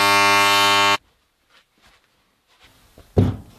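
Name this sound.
welder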